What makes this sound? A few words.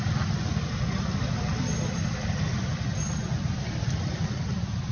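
engine rumble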